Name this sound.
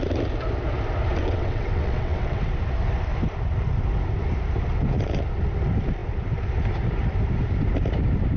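wind noise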